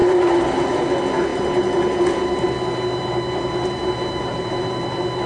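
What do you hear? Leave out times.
Mini lathe running in screw-cutting gear, its motor and gear train giving a steady whine.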